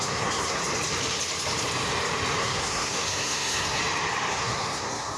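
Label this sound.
train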